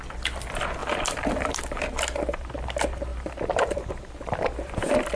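Close-miked wet mouth sounds of sipping a soft drink through a straw from a paper cup, with small clicks and liquid slurps.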